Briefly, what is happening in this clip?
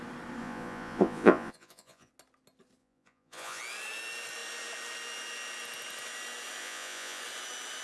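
Electric hand mixer whisking egg whites and sugar into meringue in a glass bowl.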